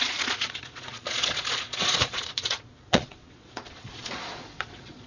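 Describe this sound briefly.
Plastic wrapping of a travel-size tissue pack crinkling and rustling as it is handled.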